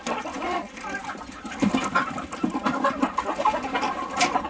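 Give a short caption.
A flock of chickens clucking and chattering while feeding, with a few sharp clicks.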